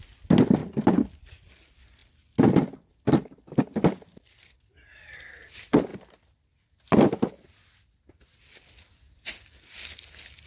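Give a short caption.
Firewood being handled: irregular heavy wooden thunks, about eight in all, some in quick pairs, with rustling and crunching between them.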